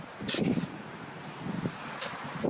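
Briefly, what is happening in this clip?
Plastic snow shovels scraping and scooping snow: a run of irregular short scrapes and crunches, with a few sharp clicks.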